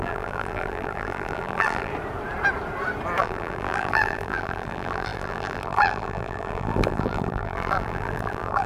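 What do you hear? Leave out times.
Geese honking, short calls repeated throughout, often several close together.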